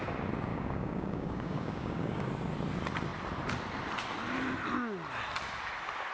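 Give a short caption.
Ice hockey skate blades gliding and scraping on the ice during play, with scattered sharp clacks of sticks and puck.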